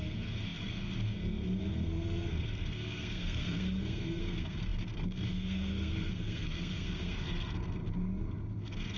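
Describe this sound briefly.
Car engine driven hard through an autocross cone course, its pitch repeatedly rising under acceleration and dropping as the driver lifts. Heard from outside the car, under steady road and wind noise.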